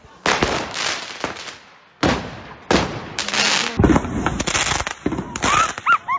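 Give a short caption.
Fireworks exploding at close range.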